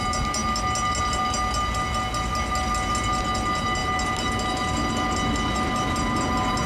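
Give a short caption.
Level crossing warning bell ringing in rapid, even strokes as a freight train approaches.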